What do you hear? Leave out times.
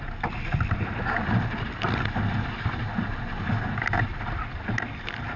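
Small sailboat moving fast through choppy water: a steady rush of water and spray along the hull, with wind on the microphone. A few sharp slaps of the hull meeting waves.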